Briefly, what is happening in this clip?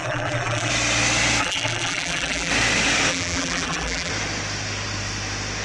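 Road traffic on a hill road: motorcycles and heavy vehicles passing, with engines running and tyres on asphalt.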